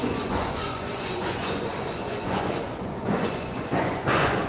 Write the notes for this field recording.
Manam Meat Market, Marché de viande de Manama - Barhain